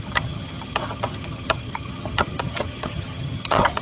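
Irregular light clicks and taps, a few a second, with a louder burst of clatter near the end.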